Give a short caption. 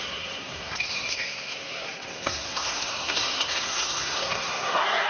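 Fencing bout: fencers' footwork thumping and stamping on a wooden sports-hall floor, with short sharp clicks of blades. Voices echo through a large hall.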